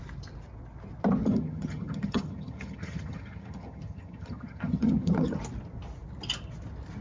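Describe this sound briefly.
Pigeons cooing on and off inside metal transport crates.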